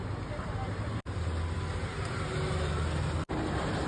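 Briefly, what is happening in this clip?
Street ambience: steady road traffic with voices in the background. It drops out briefly several times where the footage is cut.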